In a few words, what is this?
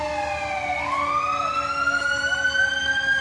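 siren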